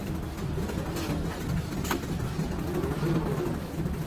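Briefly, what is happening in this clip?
Plastic bag-making machine running.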